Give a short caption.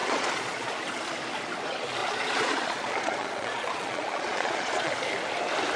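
Swimming-pool water splashing and trickling in a steady wash.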